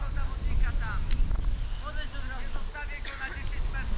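Wind buffeting the microphone in a steady low rumble, with faint shouts and calls from players on a football pitch.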